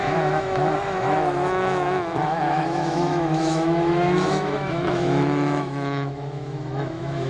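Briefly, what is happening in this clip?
Several rallycross race cars running hard through a corner, their engines revving and overlapping, with the pitch rising and falling as they accelerate and lift.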